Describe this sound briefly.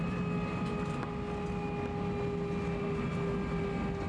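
Airbus A320 jet engines at idle during taxi, heard inside the cabin: a steady low hum with several steady whining tones over a broad rush.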